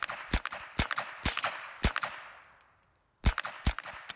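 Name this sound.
gun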